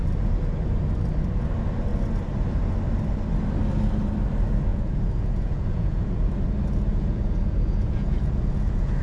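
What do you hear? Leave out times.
Semi truck's diesel engine and tyres making a steady low drone while cruising on the road.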